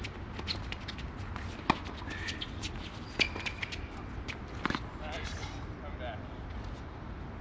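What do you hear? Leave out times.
Tennis balls struck by rackets during doubles rallies on a hard court: sharp pops at uneven intervals, in clusters.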